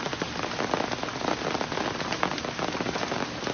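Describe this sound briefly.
Steady rain falling on trees, shrubs and a wooden deck: an even hiss thick with the patter of individual drops.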